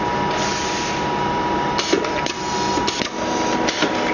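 Wrap-around bottle labeling machine running: a steady hum with a constant high tone, a short hiss about half a second in, then a series of sharp mechanical clicks in the second half.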